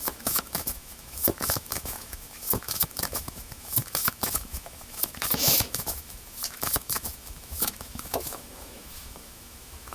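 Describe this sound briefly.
Tarot cards being shuffled and handled.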